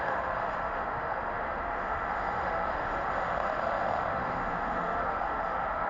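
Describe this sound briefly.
Surfacing machine's rotating cutter skimming the face of an aluminium cylinder head to level it after its coolant channels were welded up.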